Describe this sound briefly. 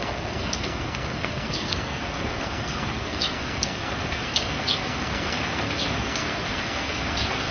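Steady thunderstorm rain.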